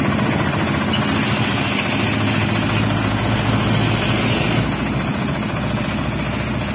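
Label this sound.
truck engine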